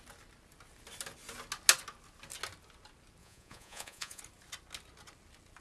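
Scattered light clicks and clatter of a tube TV's circuit board and plastic chassis frame being handled, with one sharp knock a little over one and a half seconds in.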